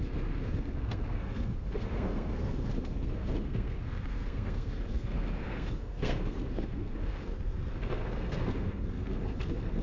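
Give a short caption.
Wind buffeting an action camera's microphone as a Merida Big Trail 500 hardtail mountain bike rides down a dirt trail, with tyre rumble and scattered knocks and rattles from the bike over bumps.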